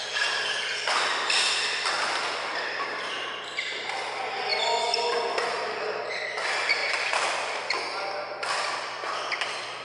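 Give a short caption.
Badminton doubles rally in a large, echoing sports hall: sharp racket strikes on the shuttlecock at irregular intervals, with players' footwork on the court and voices in the background.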